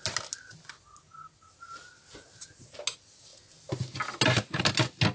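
Craft supplies being handled on a table: a single click, then a quick run of knocks and rattles near the end as things are moved about. A faint, thin wavering whistle runs through the first half.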